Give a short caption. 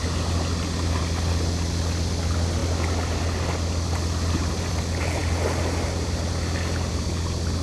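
Seawater washing and trickling over shoreline rocks over a steady low hum.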